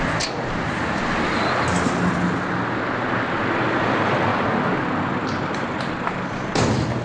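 Steady street traffic noise, a wash of passing cars, with a few brief knocks.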